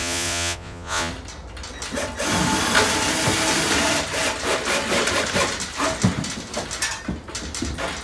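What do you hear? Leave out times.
Handheld drill driving a self-tapping screw into a metal door frame.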